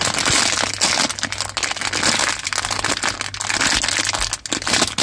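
Small clear plastic parts bag crinkling and rustling in the fingers as it is pulled and twisted to get it open, in an uneven run of crackles.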